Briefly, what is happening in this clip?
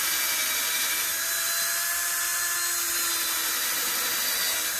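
Cordless drill boring a pilot hole into a wooden fence board.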